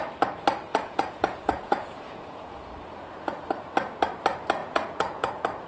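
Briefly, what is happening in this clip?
A chisel struck with a mallet, cutting into limestone.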